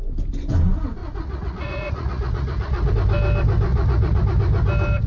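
Diesel engine of a Volvo VNL semi-truck cranking on the starter in an even rhythm for about five seconds without catching. A dashboard warning chime beeps three times. The driver suspects the truck is low on diesel.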